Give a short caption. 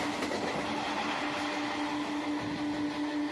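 Running noise of a suburban electric local train heard from its open doorway: wheels rumbling and clattering over the rails, mixed with the noise of another local train passing close alongside on the next track.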